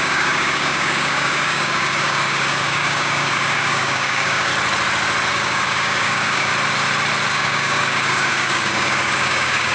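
Honda Shadow 750 Phantom's V-twin engine idling steadily, with an even train of firing pulses and no revving.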